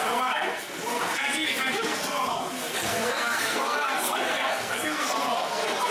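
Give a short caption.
Overlapping voices of coaches and spectators calling out and chattering in a large gym hall, with a couple of short thumps.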